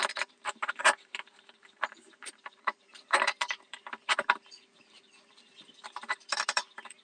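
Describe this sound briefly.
A screwdriver working screws out of the back of an LED ceiling panel: irregular small metallic clicks, clinks and scrapes, in short clusters with pauses between them.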